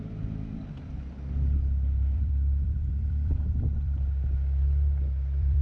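Jeep Wrangler's engine running at low speed as it crawls over boulders on a rock trail, a steady low hum that grows louder about one and a half seconds in.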